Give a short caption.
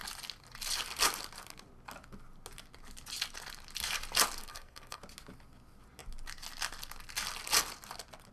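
Foil trading-card packs and plastic wrapping crinkling and tearing as they are handled and pulled from a cardboard box, in irregular bursts with a few sharp clicks.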